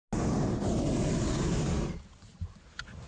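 Hot air balloon's propane burner firing: a loud, steady roar that starts abruptly about half a second in and cuts off about two seconds later.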